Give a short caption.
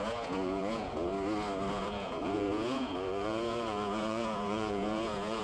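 Off-road motorcycle engine under load on a hill climb.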